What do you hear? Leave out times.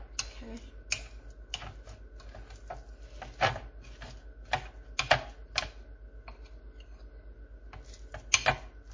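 Spoon knocking and scraping against a glass mixing bowl while a thick, sticky mashed-plantain dough is stirred, in irregular clinks, over a faint steady hum.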